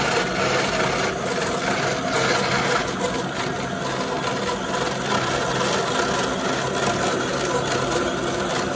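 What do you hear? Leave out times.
Brother continuous rover carding machine running steadily, its wire-covered carding drums, rollers and chain drives turning as Romney wool is carded. A constant mechanical hum with several steady tones throughout.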